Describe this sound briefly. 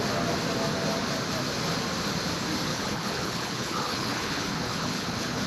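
Steady rushing noise of a classroom's running ceiling fans and air conditioning, even and unbroken, with a faint high whine on top.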